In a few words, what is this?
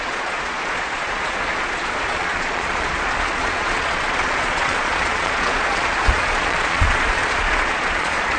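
audience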